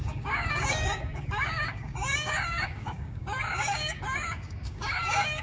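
Chickens clucking in a run of short, wavering calls every half second or so, with a pause about three seconds in. A steady low rumble runs underneath.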